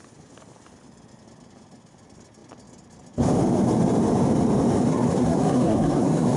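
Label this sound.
balloon burner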